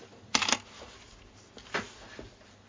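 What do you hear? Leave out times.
Handling noise from a Sony FE 24mm F1.4 GM lens and camera body held in cotton gloves: an irregular run of sharp clicks and knocks as the lens is turned and taken off the camera's bayonet mount.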